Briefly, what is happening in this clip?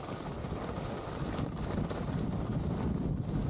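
Skis sliding and scraping over packed, groomed snow, with wind buffeting the microphone.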